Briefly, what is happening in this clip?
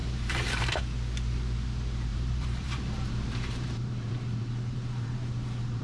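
Steady low mechanical hum.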